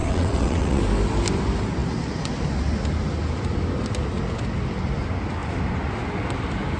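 Street ambience of steady road traffic.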